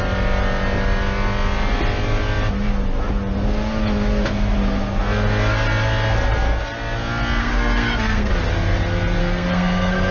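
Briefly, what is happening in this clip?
Spec Miata's four-cylinder race engine, heard from inside the cockpit, running hard through corners.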